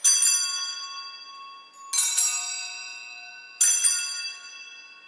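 Altar bells rung three times at the elevation of the host during the consecration. Each ring is a quick shake of several small bells that then dies away slowly.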